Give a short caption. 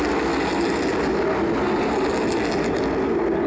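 NASCAR Cup stock cars racing around the oval, their V8 engines a loud, steady drone.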